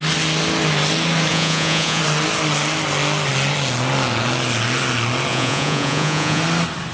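Pulling tractor's diesel engine running loud and steady, its pitch holding with a slight waver rather than revving up or down, until it changes near the end.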